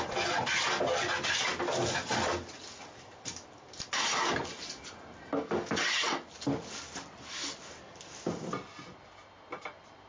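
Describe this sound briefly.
Hand plane cutting a pine board: a quick run of back-and-forth strokes of the blade shaving the wood.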